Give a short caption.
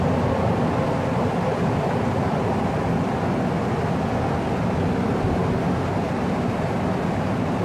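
Cabin noise inside a Montreal Métro Azur (MPM-10) rubber-tyred train running through the tunnel.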